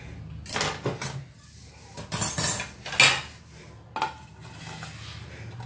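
A few separate clinks and knocks of a metal loaf tin and a plate being handled, as the plate is set over the tin to turn a baked brownie out. The loudest knock comes about two and a half seconds in.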